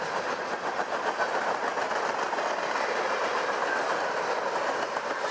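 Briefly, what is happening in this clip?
Freight train cars loaded with empty garbage containers rolling past close by: a steady noise of steel wheels running on the rails, with clickety-clack from the wheels.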